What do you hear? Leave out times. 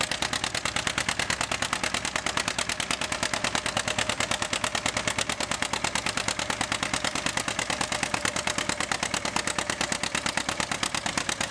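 John Deere two-cylinder tractor engine running steadily with its rapid, even exhaust popping.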